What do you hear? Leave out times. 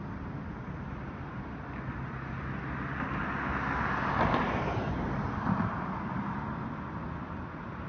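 Steady hum of road traffic.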